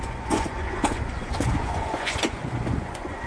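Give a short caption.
Footsteps on paving stones.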